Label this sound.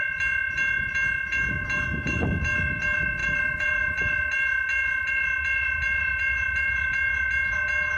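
crossing bell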